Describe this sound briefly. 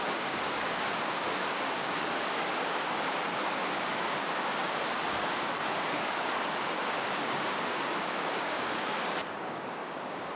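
Steady rush of river water running over shoreline stones.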